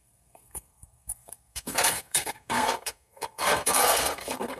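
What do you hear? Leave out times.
Bent steel-wire leg being jammed through the holes of a portable gas grill's metal firebox.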